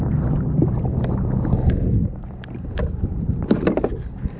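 Wind rumbling on the microphone aboard a fishing kayak at sea, easing about two seconds in. After that come a few sharp clicks and knocks as gear on the kayak is handled.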